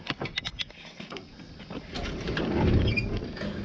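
Handling of a utility trailer's wooden ramp gate: a quick run of light clicks in the first second, then a rustling scrape that swells and fades.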